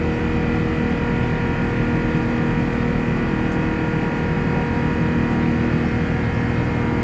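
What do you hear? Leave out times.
Airbus A380 climbing after take-off: steady engine and airflow noise, a constant low rumble with a few steady hum tones over it.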